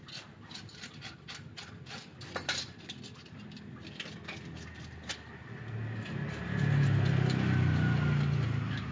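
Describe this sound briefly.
A knife scraping and scratching over a large gourami, a long run of short irregular scrapes and clicks as the fish is scaled and cleaned.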